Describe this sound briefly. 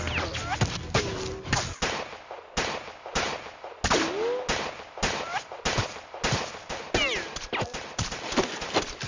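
Gunfire from rifles and a pistol in a close firefight.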